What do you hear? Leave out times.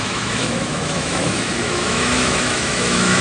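Nissan Patrol's engine running under load as it pushes through muddy water.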